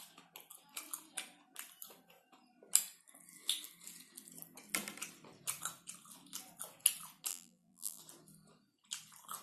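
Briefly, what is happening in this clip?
Close-miked chewing and wet mouth sounds of a person eating pork and rice by hand: a dense, irregular run of short clicks and smacks.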